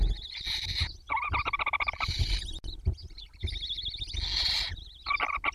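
Barn owl chicks calling while being fed: a run of short, rasping, buzzy chirps and hissing screeches, one after another, with a low thump right at the start.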